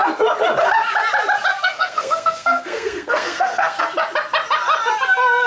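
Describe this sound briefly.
A person laughing hard in quick, high-pitched, repeated bursts, almost without pause.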